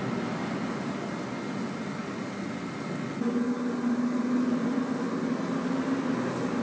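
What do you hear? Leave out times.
Electric treadmill running at full power, a steady motor hum with belt noise.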